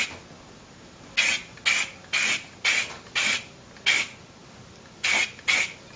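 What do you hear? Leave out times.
Aerosol spray-paint can shaken.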